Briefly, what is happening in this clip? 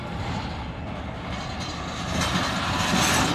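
A train moving along the platform, with a steady rumble of wheels on rail.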